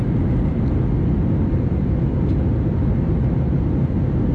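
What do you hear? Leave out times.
Jet airliner in flight heard from inside the cabin: a steady, even low rumble of engines and rushing airflow, with a faint steady hum above it.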